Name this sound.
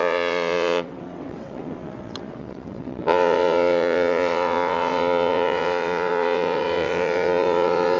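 ship horn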